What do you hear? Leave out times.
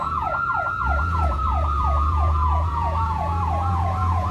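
Emergency vehicle sirens sounding: a fast yelp and a slower rising-and-falling wail go together.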